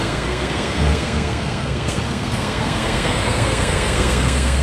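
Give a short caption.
A motor vehicle passing close by on the street.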